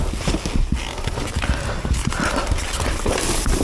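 Irregular footsteps of riding boots scuffing and crunching on dry dirt and loose stones, with knocks and rattles from a dirt bike being walked down a steep trail. A sharper click comes just before the end.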